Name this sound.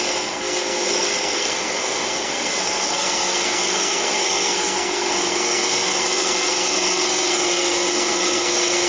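wood lathe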